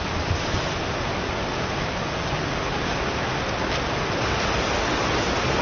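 Steady rush of a shallow river running over rocks, an even hiss that grows a little louder toward the end.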